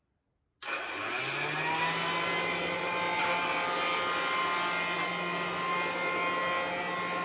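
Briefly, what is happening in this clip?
1920 Torrington upright vacuum cleaner being switched on: a couple of faint clicks.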